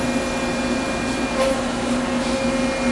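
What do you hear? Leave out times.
Steady hum of industrial machinery at a hydraulic forging press.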